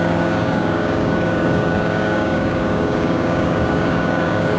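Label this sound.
paramotor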